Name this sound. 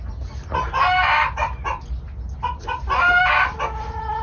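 rooster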